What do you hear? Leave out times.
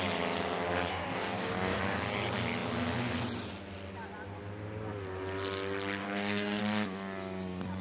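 Racing motorcycle engines at high revs as bikes pass one after another, the pitch sliding up through the gears and falling away, swelling and fading with each pass.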